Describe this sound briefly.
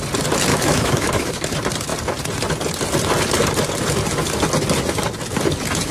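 Tornado-force wind and heavy rain buffeting a phone microphone, with rapid rattles and hits of rain and flying debris.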